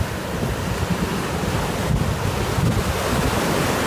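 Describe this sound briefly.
Small waves breaking and washing up the sand in a steady hiss of surf, with wind gusting irregularly across the microphone as a low rumble.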